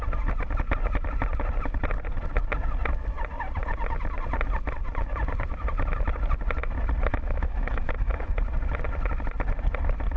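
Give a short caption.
Scale RC crawler's electric motor and gearbox whining steadily, heard from a camera mounted on the truck, with the drivetrain and body rattling over rough ground.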